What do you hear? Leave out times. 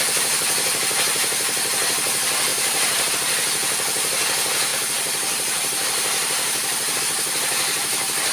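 Engine-driven band sawmill running steadily: a continuous engine hum under a high hiss from the saw.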